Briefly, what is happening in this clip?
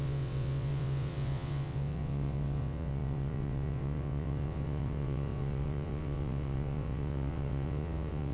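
Helicopter in flight heard from inside the cabin: a loud, steady drone of engine and rotors with a strong low hum.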